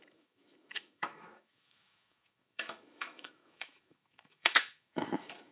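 Scattered small clicks and ticks of a Leatherman multitool and hard plastic crossbow parts being handled as an over-tightened screw is undone and the 3D-printed lock part is taken off, with a louder brief scrape just before the end.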